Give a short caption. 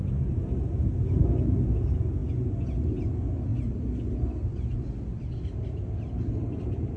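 Wind buffeting the microphone as a low, uneven rumble, with small birds chirping faintly now and then.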